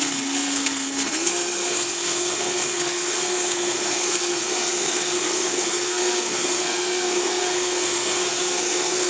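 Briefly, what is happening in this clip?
Vitamix blender motor running on its variable-speed dial.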